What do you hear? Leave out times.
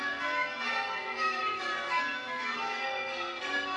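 Church tower bells change ringing, the bells striking one after another in a steady, unbroken sequence.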